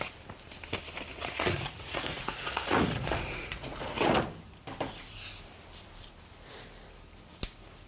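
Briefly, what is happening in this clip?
Packaging crinkling and tearing as a new washing machine drive belt is unwrapped and handled, with scattered light clicks and knocks.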